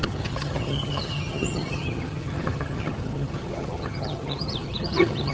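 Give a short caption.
Open-air ambience: a steady low rumble.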